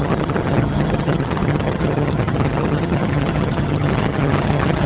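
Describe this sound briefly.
DJI Phantom 2 quadcopter's propellers and brushless motors buzzing steadily in flight, picked up by the GoPro riding on the drone, with wind rushing over its microphone.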